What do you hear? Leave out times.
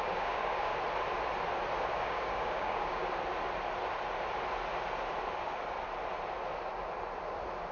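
SEPTA Broad Street Line subway car running at speed through a tunnel, heard from inside at the door.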